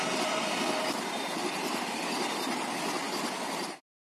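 Passenger train rushing past at speed, its horn holding one note that sags slightly in pitch and stops about a second in. The steady rush of the passing coaches continues, then cuts off suddenly about four seconds in.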